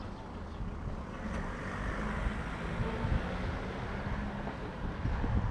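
Wind buffeting the microphone with a low rumble, and an engine running nearby whose steady hum swells in about a second in and fades near the end.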